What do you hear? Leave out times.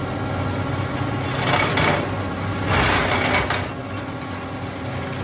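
John Deere 2038R compact diesel tractor running steadily under load while driving a PTO flail mower through tall brush. Several short, louder surges of chopping noise come and go as the flails hit thicker growth.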